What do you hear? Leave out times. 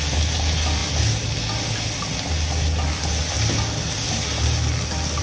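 Sliced beef and onions sizzling steadily in a frying pan on a gas stove while being stirred, with a low regular pulse underneath.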